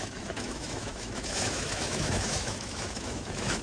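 Plastic packaging bag rustling and crinkling irregularly as a new quilt is pulled open from it by hand.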